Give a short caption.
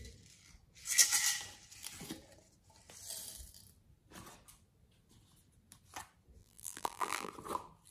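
Small plastic novelty slime containers being handled and opened: irregular plastic clicks, pops and scraping as the lids are twisted and pulled off.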